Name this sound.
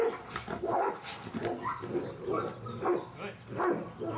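dog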